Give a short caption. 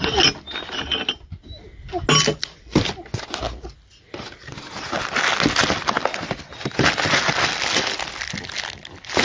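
Paper and cardboard packing rustling and crinkling as new steel plow parts are unwrapped, with sharp clinks and knocks of metal and several brief silences.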